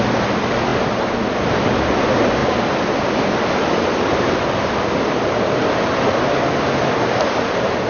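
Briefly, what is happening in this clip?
Rough inlet water rushing and breaking, a steady wash of surf with wind on the microphone.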